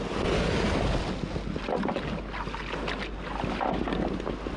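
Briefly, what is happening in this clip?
River water splashing.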